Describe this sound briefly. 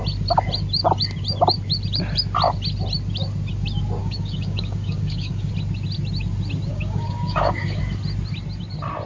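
A mother hen clucking in quick, evenly spaced series while her chicks peep constantly in high, rapid chirps.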